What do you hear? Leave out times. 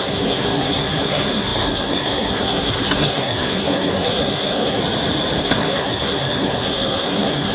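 Night insects chirring faintly in one steady high-pitched note, with a few faint scattered clicks.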